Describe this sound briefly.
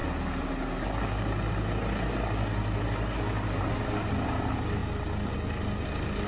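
Diesel-powered tracked wood shredder running under load, a steady low engine drone with the rough noise of scrap timber offcuts being shredded.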